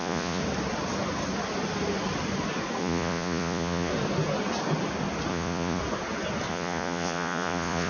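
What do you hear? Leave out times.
Steady city street noise: a continuous hiss and rumble of traffic, with faint voices mixed in.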